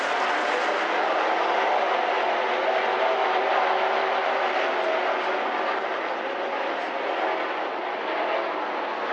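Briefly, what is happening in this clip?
A pack of dirt-track modified race cars running hard together, their V8 engines blending into a dense, steady drone.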